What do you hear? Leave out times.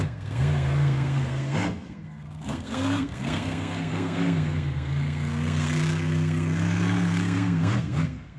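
Monster truck engine revving hard over and over, its pitch climbing and falling, with short drops between the bursts of throttle.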